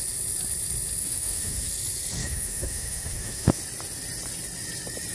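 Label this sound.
running water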